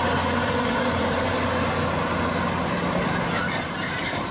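Case IH Magnum 400 tractor's diesel engine running steadily under load as it pulls an air drill through corn stubble, a low hum over a wash of machine noise. It eases off slightly near the end as the tractor moves past.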